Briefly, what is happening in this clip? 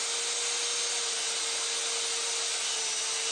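Cordless drill with a twist bit boring through a 3D-printed plastic drill guide into wood.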